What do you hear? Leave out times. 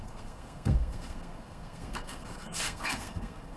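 Trading card packs being torn open and cards handled: short crinkling, tearing bursts of the wrappers.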